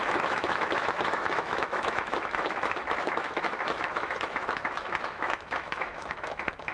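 Applause from a roomful of seated students clapping by hand, dense and steady, then thinning out and dying away near the end.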